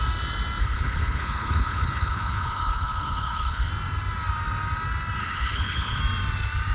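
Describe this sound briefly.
Small electric RC helicopter hovering and flying, its motor and rotors giving a steady high whine whose pitch wavers slightly as the throttle changes.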